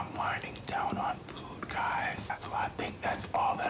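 A man whispering words in a steady run, with sharp hissing consonants.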